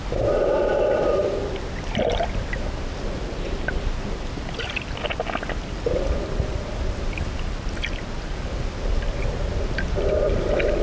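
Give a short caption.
Muffled underwater sound from a camera held just below the water surface.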